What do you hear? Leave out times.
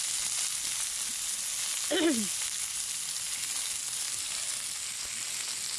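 A burger patty with sliced onions and mushrooms sizzling in a ridged grill pan on a camping stove.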